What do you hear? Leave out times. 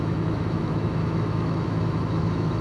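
Car running at slow driving speed, heard from inside the cabin: a steady low engine and road hum.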